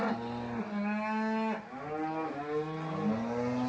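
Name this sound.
cattle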